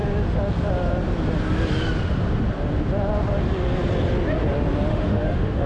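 Steady wind rush and road noise on the microphone of a moving motorcycle, with a voice singing held, wavering notes over it.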